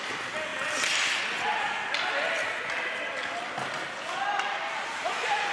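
Ice hockey play in an echoing rink: sharp clacks of sticks on the puck and a hissing skate scrape about a second in, over indistinct shouting voices of players and spectators.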